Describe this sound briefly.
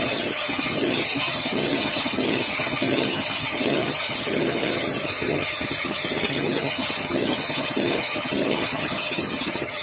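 Electric hand mixer running steadily at speed, its beaters whipping a white cream in a stainless steel bowl, with quick uneven knocks of the beaters against the bowl.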